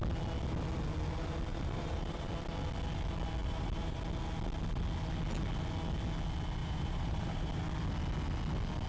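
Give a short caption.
Cheerson CX-20 quadcopter's brushless motors and propellers running steadily in flight, heard close up from its onboard camera: a steady multi-toned whine over a heavy low rumble of prop wash on the microphone.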